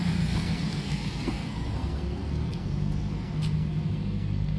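Street traffic noise: a steady low hum of vehicle engines with road noise.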